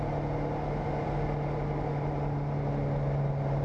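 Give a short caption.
Race car's engine running at steady revs on track, heard from inside the caged cabin, holding a steady pitch over a haze of wind and road noise.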